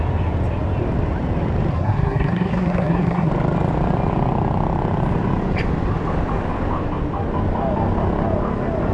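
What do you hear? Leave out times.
Motorcycle riding in city traffic, a steady low rumble of engine and wind on the microphone.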